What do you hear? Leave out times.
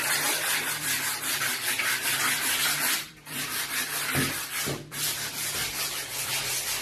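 Sandpaper rubbed by hand along a wooden door frame: steady, rapid scratchy strokes with a couple of brief pauses.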